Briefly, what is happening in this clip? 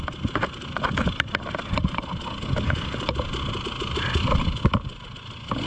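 Dirt bike engine pulling hard on a rough trail.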